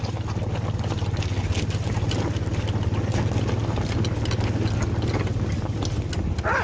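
ATV engine running steadily at low revs, with gravel crunching and clicking under wheels and paws as a dog team pulls along the trail. A brief high cry comes near the end.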